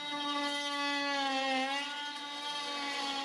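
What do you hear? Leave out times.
Parkside Performance PAMFWP 20-Li B2 brushless cordless oscillating multitool running with its blade cutting into a wooden board.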